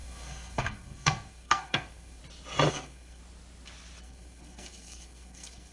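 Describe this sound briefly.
A butternut squash and a chef's knife knocking on a plastic cutting board as they are handled and set down.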